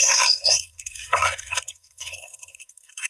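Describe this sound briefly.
Wooden spoon stirring raw mutton, onions, tomatoes and water in a clay handi: wet squelching and scraping with light clicks.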